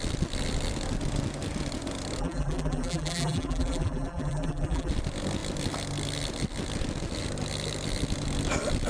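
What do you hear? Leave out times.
Boat engine running steadily while trolling, a low even drone.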